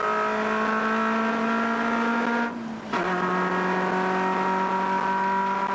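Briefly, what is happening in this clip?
Peugeot 106 race car's four-cylinder engine under hard acceleration, heard from inside the cabin. The pitch climbs through the gears.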